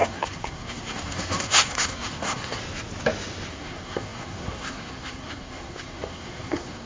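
Scratchy rustling and scattered small clicks as a newborn boxer puppy is held and turned in a hand on a soft blanket: fingers rubbing fur and the puppy's paws scrabbling. The sharpest scratch comes about one and a half seconds in.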